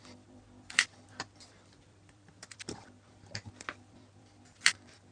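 Spring-loaded solder sucker (desoldering pump) being cocked and fired while clearing solder from circuit-board pin holes: a scattering of light clicks and a sharper snap near the end.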